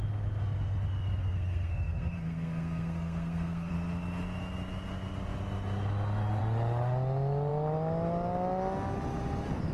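Motorcycle engine heard from the rider's seat over wind rush. The engine note steps up about two seconds in and holds steady, then rises from about six and a half seconds as the bike accelerates, and drops sharply near the end at an upshift.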